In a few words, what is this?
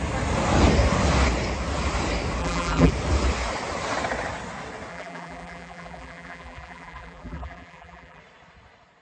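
train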